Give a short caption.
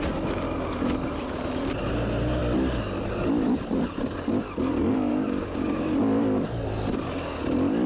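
Dirt bike engine revving up and down as the rider works the throttle. The pitch keeps rising and falling, with frequent brief drops as the throttle is rolled off.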